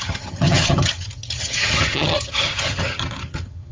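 Pages of a picture book being turned and handled: paper rustling and sliding in a few short bursts.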